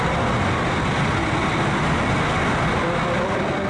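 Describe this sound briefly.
KiHa 261 series diesel train's engines running as it rolls into the platform and slows to a stop, a steady loud din.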